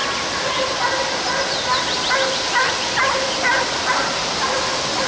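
Russian hounds baying on a hare's scent trail, a run of short repeated calls strongest in the middle.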